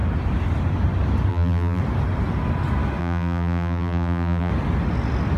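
Steady low rumble of motor traffic, with no single sound standing out.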